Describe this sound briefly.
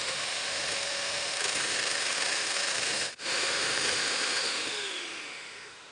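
Electric hand mixer beating eggs and sugar into batter in a glass bowl.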